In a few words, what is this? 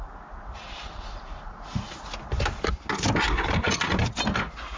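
hand tools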